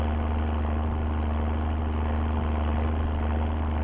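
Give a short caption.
MB Trac 1300's six-cylinder diesel engine running steadily under load while hauling a hay trailer, with a deep exhaust note.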